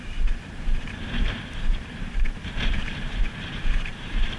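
Wind buffeting the microphone in irregular low thumps, about two a second, over a steady hiss of wind and choppy sea.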